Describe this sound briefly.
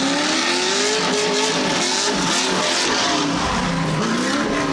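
Drift car at full slide: the engine revs climb and fall again and again while the tyres squeal and scrub.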